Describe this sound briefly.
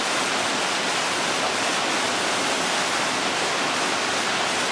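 Steady rush of water flowing over the rocks of a stony mountain river.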